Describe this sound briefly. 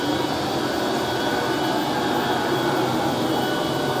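Steady din of a running HDPE blown-film extrusion line, centred on a Kung Hsing extruder over 40 years old: motor and gearbox running, with a couple of thin steady whines above the rumble.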